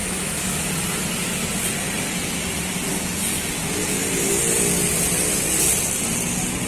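Steady traffic on a busy road, motorcycles and cars running past, with a large coach bus's diesel engine coming in and growing slightly louder from about halfway as the bus draws close. The sound drops out completely for a moment near the end.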